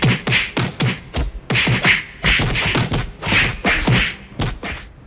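Fistfight blows: a rapid run of about twenty punch and kick impacts, several a second, with short swishes, stopping about five seconds in.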